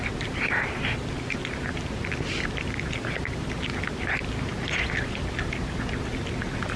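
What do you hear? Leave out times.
Cat eating from a glass bowl: faint, irregular chewing with many small clicks.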